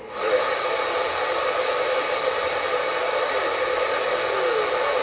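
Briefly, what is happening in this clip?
Static hiss from a Uniden Bearcat 980SSB CB radio's speaker on channel 38, 27.385 MHz lower sideband: steady band noise while listening for skip.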